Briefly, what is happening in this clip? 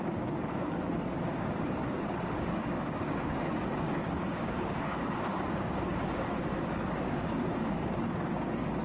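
Sikorsky S-64 Skycrane heavy-lift helicopter overhead carrying a slung load on a long cable. Its rotor and turbine noise is steady and loud.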